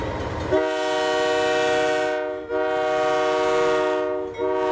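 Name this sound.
freight train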